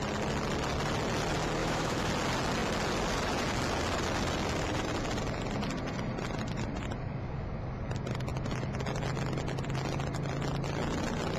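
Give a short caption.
Car engine and road noise heard inside the cabin while lapping a race circuit, recorded on a microphone set too sensitive, so it is very loud and sounds distorted.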